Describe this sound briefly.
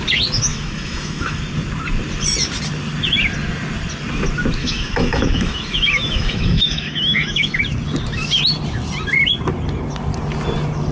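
Songbirds chirping and calling on and off, with a few faint knocks.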